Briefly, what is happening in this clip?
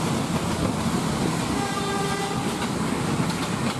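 Air horn of a CC203 diesel locomotive sounding a chord of several notes.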